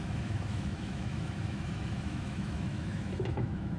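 Pork sizzling steadily in hot oil in a pan on a gas stove, under a constant low rumble. About three and a half seconds in, a glass pot lid clacks into place on the pan.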